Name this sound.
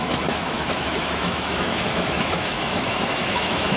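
steam locomotive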